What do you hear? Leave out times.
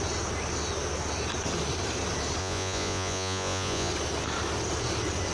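Steady outdoor background of insects trilling in a continuous high-pitched chorus, with a low steady hum underneath.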